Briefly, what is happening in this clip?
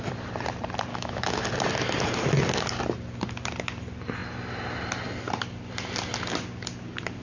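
Plastic fish-shipping bags crinkling as they are handled and lifted out of a styrofoam-lined box.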